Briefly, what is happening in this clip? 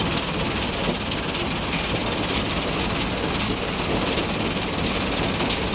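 Rockster R1100 mobile impact crusher plant running with a steady engine hum.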